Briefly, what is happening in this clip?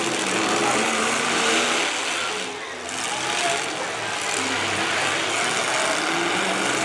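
Several demolition derby cars' engines running and revving together, their pitch rising and falling as they accelerate and push.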